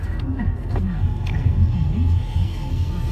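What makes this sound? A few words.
car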